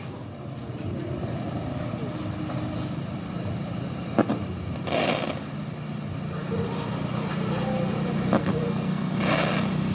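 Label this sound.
fireworks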